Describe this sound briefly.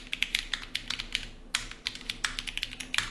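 Fast, continuous two-handed typing on a KBD75V2 custom mechanical keyboard with a stacked-acrylic gasket-mount case, acrylic plate with plate foam, KTT White switches, tuned and lubed Durock V2 stabilizers and PBT keycaps.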